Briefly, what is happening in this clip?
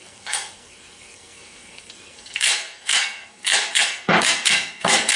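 Replica M1911 pistol's slide racked by hand again and again: sharp metallic clacks as the slide runs back and snaps forward. A few spaced clicks come first.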